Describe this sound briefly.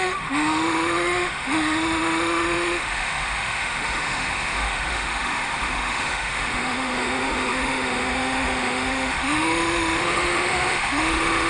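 Motocross bike engine, recorded on the bike itself, pulling hard with its pitch climbing and dropping at each gear change, over a heavy rush of wind on the microphone.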